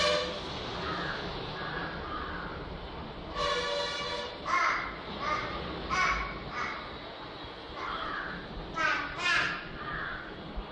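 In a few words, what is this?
crow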